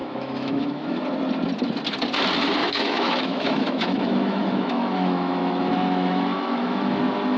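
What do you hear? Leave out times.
Volvo 240 rally car's engine heard from inside the cabin under hard acceleration, revs repeatedly climbing and dropping through the gears. Several short loud rushes of noise, like gravel spraying against the underbody, break through at intervals.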